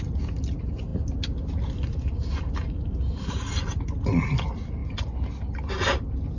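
Close-up chewing of a burrito, with small wet mouth clicks and a louder bite and wrapper rustle about five and a half seconds in, over a steady low hum.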